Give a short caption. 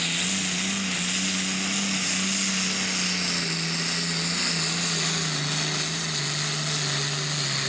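International Harvester light limited super stock pulling tractor's turbocharged diesel engine at full throttle, loaded by the weight-transfer sled.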